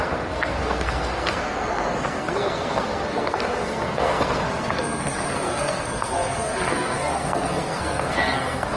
budapest, Ferenciek tere 10-11, shopping arcade
inside of one of the budapest shopping arcades, steps and a child
international city scapes and social ambiences
Közép-Magyarország, Magyarország, European Union